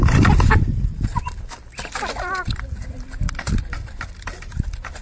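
Hens clucking as they peck feed from a plastic feeder dish, with a short wavering call from one hen about two seconds in and small pecking clicks throughout. A loud rustling noise fills the first second.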